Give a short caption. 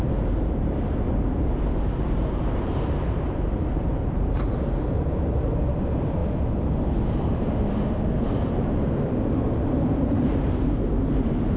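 Steady loud rumble of a moving freight train heard from inside an empty boxcar: steel wheels running on the rails and the car body rattling.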